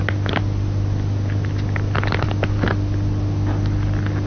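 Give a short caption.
Paper stickers being peeled off their backing sheet and pressed onto paper by hand.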